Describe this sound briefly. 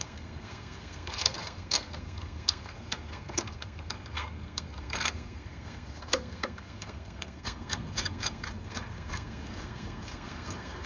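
Light metallic clicks and clinks at irregular intervals as a steel hose clamp and its bolt are handled and fitted by hand around a charge-air pipe, over a faint low hum.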